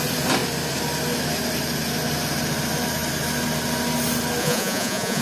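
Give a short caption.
SDLG E6210F crawler excavator's diesel engine running steadily as it digs and loads soil.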